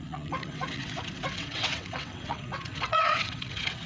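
Chickens clucking in short repeated notes, with one loud squawk about three seconds in.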